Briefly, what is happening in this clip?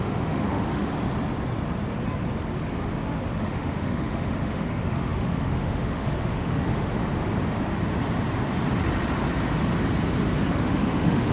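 Tractor engine running steadily as it pushes a boat trailer down a beach into the surf, mixed with the continuous rush of breaking waves.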